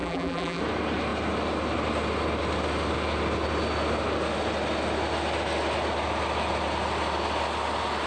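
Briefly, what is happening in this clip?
Diesel train passing on the Sekihoku Main Line.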